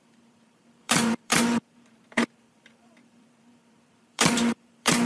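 Pneumatic nail gun firing nails into the joints of a wooden frame: five sharp shots, each with a brief hiss of air, in two close pairs and a lighter single between them. A faint steady low hum runs underneath.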